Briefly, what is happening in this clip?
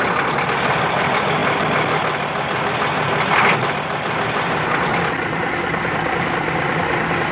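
Diesel truck engine idling, heard from inside the cab.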